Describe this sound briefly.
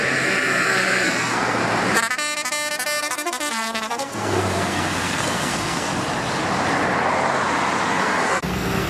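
Pakistani buses and a decorated truck passing on a highway, engines and tyres running, with multi-note pressure horns sounding short tunes.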